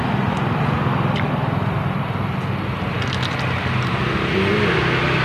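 A steady low mechanical drone with a hum. Over it come a few faint crisp clicks as a raw green chili is bitten and chewed.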